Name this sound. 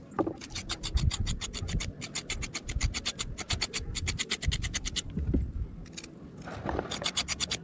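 knife scraping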